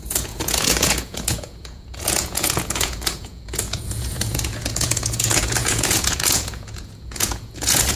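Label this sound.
foil bag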